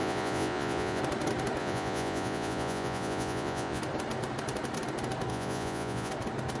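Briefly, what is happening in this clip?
Glass electric kettle heating water.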